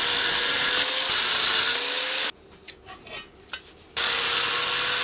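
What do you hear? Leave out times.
Steel tubes and brackets knocking and clinking against each other and the metal bench top as a frame is fitted together.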